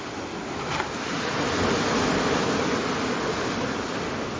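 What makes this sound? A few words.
ocean waves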